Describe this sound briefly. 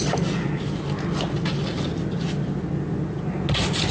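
Small handling noises at a craft table while gluing a thin wooden strip.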